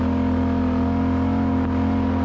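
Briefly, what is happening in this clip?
ATV engine running under throttle.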